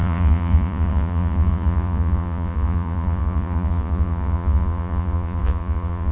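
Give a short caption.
A jet airliner's engine noise.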